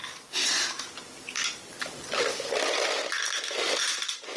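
Nuts clattering and rattling as they are handled and poured from a glass jar into a small metal serving dish, in a series of short bursts that are loudest in the middle.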